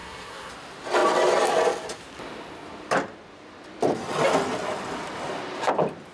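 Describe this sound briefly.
Sawn timber planks sliding over each other as they are pushed onto a trailer bed: two scraping slides, each ending in a sharp wooden knock.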